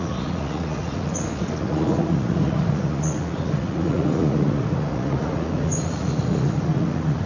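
Honeybees buzzing around a passion flower: a steady low hum that swells and fades. A few short, high bird chirps come over it.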